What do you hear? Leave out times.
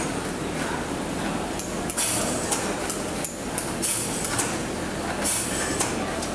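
Steady background din with irregular knocks and clatter, short bursts of hiss, and faint voices.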